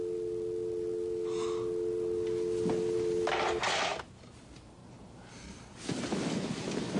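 Telephone dial tone, a steady two-note hum from the corded handset once the caller has hung up. Just past three and a half seconds in it cuts off with a loud clatter as the handset is put down on its base, followed by rustling of bedclothes as he gets up.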